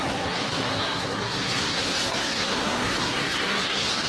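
Steady hiss of rain and car tyres on a wet street, swelling a little near the end as a car comes closer.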